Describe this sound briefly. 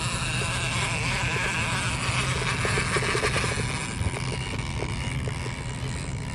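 Axial RBX10 Ryft 1/10-scale RC rock bouncer's brushless motor and geared drivetrain whining as it crawls over rock.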